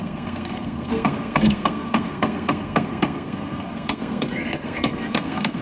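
Rapid, evenly spaced knocks, about four a second, starting about a second in: a tool being struck or tapped repeatedly during the concrete pour.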